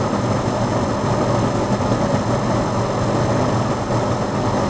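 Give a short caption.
Steady low machine hum with no distinct events.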